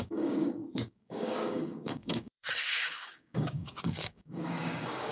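Small magnetic balls handled on a table: rattling and scraping as slabs of balls are slid and pressed together, with several sharp clicks as balls snap into place. The sound drops out abruptly between bursts.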